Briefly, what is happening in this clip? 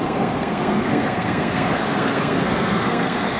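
5-inch gauge model diesel locomotive running along the track, a steady engine-like drone.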